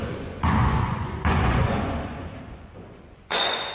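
Basketball bouncing on a hardwood gym floor: irregularly spaced dribbles, each ringing on with a long echo in the hall. Near the end comes a sharper, brighter impact.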